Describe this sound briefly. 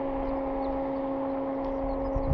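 A car engine idling steadily at one constant pitch.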